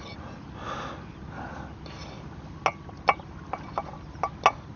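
Metal frying pan knocking against the rim of an enamel camp mug as whitebait is scraped from the pan into beaten egg: faint soft sounds at first, then about seven sharp clinks from about three seconds in.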